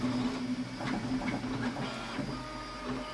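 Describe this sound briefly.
Creality FDM 3D printer printing an ABS phone case.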